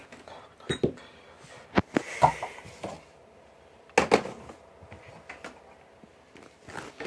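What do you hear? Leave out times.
Handling noise: the phone rubbing and knocking against clothing and skin, as irregular clicks, taps and rustles.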